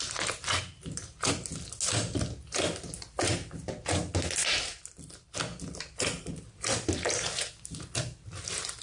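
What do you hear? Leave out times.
Slime being squished, stretched and mixed by hand.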